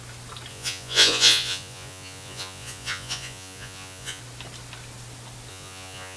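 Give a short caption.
Eating sounds from a seafood boil eaten by hand: chewing and biting.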